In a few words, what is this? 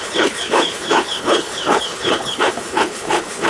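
bee smoker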